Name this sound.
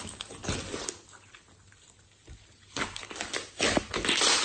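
slime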